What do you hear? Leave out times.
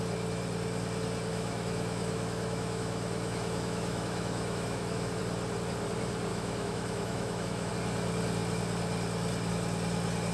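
Fish-feed pellet machine running steadily while it extrudes strands of feed, a constant even hum with no change in speed.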